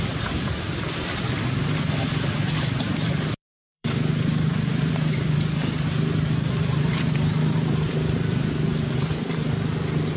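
Steady low engine hum over a wash of outdoor noise. The sound cuts out completely for about half a second a little before the middle.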